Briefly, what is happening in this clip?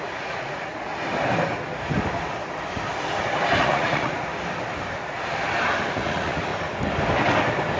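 A train horn sounds faintly.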